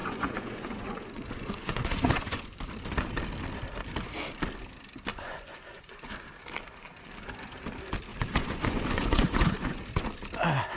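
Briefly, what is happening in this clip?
Mountain bike ridden over a rough trail: tyre noise on the ground with many knocks and rattles as the bike hits bumps, rising and falling in uneven surges.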